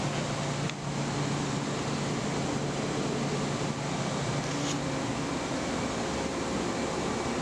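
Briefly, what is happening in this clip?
Steady machine-shop noise.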